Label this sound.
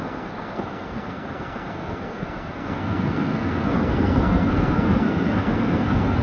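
ambient noise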